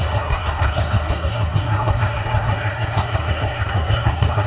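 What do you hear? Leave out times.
New Holland combine harvester's diesel engine running steadily while its unloading auger pours rice grain into a truck, a constant low hum with an even mechanical hiss over it.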